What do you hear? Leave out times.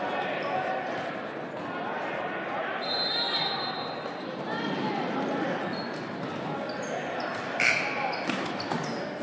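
Dodgeballs smacking against the floor, walls and players at irregular intervals.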